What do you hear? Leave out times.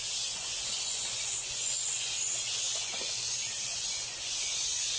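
Dense forest insect chorus.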